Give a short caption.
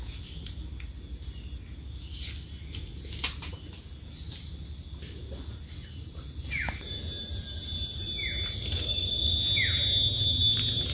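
Forest swamp ambience.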